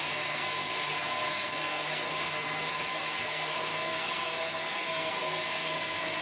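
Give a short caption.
DeWalt 20-volt cordless 5-inch random orbital sander running steadily against a rusty cast iron drain pipe, grinding at thick paint and rust, with a vacuum running alongside to pick up the dust.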